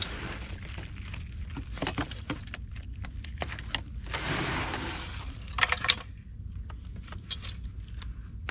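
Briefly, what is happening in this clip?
Handling noise from a grouper being worked free of a mesh landing net by gloved hands: scattered clicks, scrapes and rustles.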